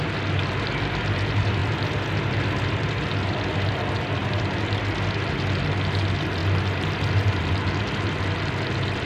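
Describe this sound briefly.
Potato chunks and tomatoes cooking in a pot, making a steady sizzling hiss over a low hum.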